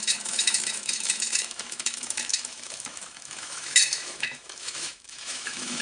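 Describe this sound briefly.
Frozen ume plums and rock-sugar lumps clattering into a large glass jar as they are tipped from a crinkling plastic bag, in several bursts of rustling and clinking.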